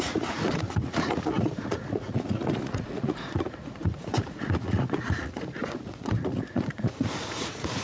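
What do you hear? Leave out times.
The hard plastic fuse box housing and its cover being handled and fitted back into place: irregular knocks, clicks and scraping of plastic on plastic.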